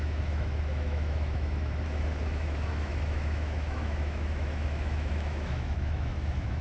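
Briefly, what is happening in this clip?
Outdoor city street ambience.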